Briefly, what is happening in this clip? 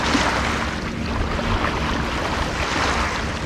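Rain and wind at the water's edge.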